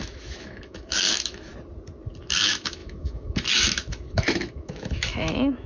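Tombow Mono permanent adhesive tape runner drawn across cardstock in three short scratchy strokes about a second apart, then a sharp click.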